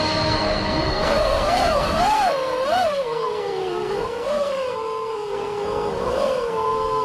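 FPV racing quadcopter's brushless motors and propellers whining as recorded on board. The pitch swells up and down quickly with the throttle, then settles into a steadier buzzing hum in the second half.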